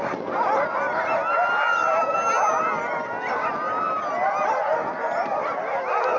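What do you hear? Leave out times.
A chorus of many sled huskies calling at once, with overlapping high yelps, whines and drawn-out howls that rise and fall without a break.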